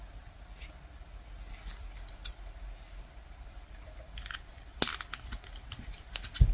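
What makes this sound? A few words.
USB plug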